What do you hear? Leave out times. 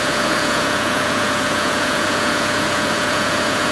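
Wood lathe running steadily, a constant tone over a continuous hiss, while a hand-held lathe knife shaves a small spinning spindle.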